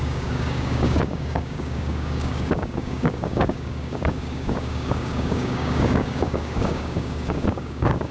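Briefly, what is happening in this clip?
Passenger train running along the line, heard from inside a carriage with the window open: a steady low rumble and rushing wind, with many sharp, irregular clacks of the wheels over the rails.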